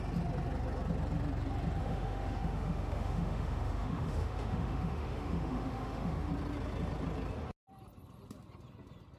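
Mahindra Yuvo 575 DI tractor's diesel engine running steadily, a low, even engine sound that stops abruptly about seven and a half seconds in, leaving quieter outdoor background.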